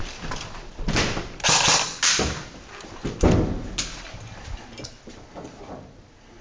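A run of sharp knocks and thuds, several close together in the first few seconds and one more heavy thump a little later, then dying down.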